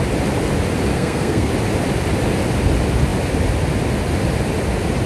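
Steady rush of a small mountain river's flowing water.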